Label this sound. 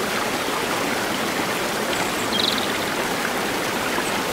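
water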